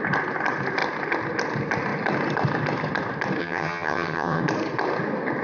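Table tennis rally: the plastic ball clicking sharply off the rubber bats and the table in an even rhythm, about three hits a second, stopping about five seconds in.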